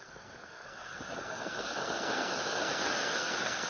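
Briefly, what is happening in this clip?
Surf washing on a beach.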